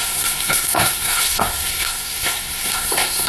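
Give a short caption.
Onions and spice powders frying gently in a nonstick pan on low heat: a steady soft sizzle, with irregular scrapes and taps of a spatula as the masala is stirred. The powders are being roasted slowly so they don't burn.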